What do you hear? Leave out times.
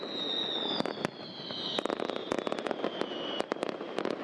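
Fireworks display: aerial shells bursting with sharp bangs and a rumbling tail.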